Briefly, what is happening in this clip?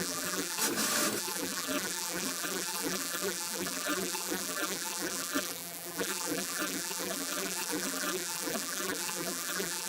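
Homemade direct-to-garment printer built from an Epson Stylus S22 inkjet, running with a rapid, even mechanical ticking.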